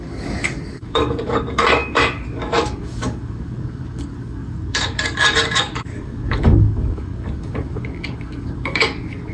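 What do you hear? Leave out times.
Scattered metal clicks, clinks and short rattles of bicycle parts and hand tools as a square-taper crankset with its chainring is fitted to the bottom bracket and the crank bolt is turned with a hex key.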